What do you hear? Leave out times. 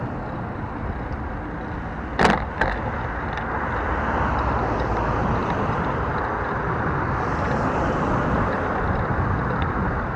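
Riding noise from a bicycle, picked up by an action camera clamped to the handlebar without its protective housing: a steady rumble of tyres and road vibration, with street traffic swelling and fading.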